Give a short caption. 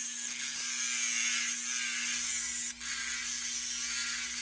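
Small handheld rotary tool spinning a mini cutoff disc, cutting a post out of a toy truck part: a steady motor whine under a high grinding hiss.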